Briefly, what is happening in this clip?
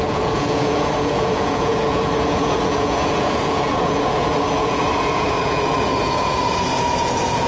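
Washington Metro Red Line subway train pulling into an underground station, with a steady rumble of wheels on rail. Over it its motors whine in several tones that slowly drop in pitch as the train brakes.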